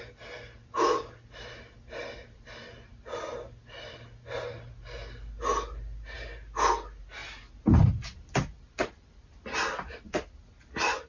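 A man breathing hard and fast from exertion, in quick rhythmic gasps. About seven and a half seconds in comes a loud thud as a pair of 25 lb hex dumbbells is set down on the floor, followed by a few light knocks.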